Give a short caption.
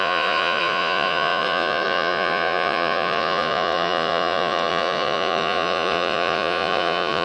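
Radio-controlled model machinery running.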